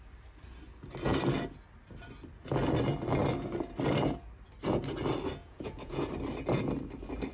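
Thin sheet-metal pieces of a home-made, spot-welded bench-grinder base being handled and set down: a series of about six short scrapes and clinks with pauses between them.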